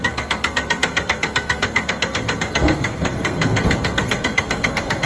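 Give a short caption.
Cat 395 excavator's big C18 diesel engine working under load.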